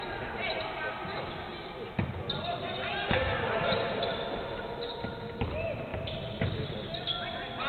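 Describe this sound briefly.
A basketball bouncing on a wooden court floor during live play, a string of short sharp knocks, with voices in the background.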